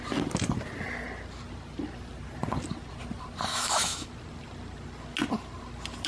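A plastic bug-catcher container and magnifying glass being handled: scattered light clicks and taps of plastic on plastic, with a short hiss about three and a half seconds in.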